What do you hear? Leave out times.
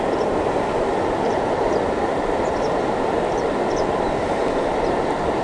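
Steady low rushing background noise with no clear source, with a few faint short bird-like chirps now and then.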